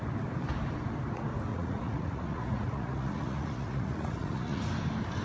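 Steady low rumble with a faint hum, and a few faint knocks.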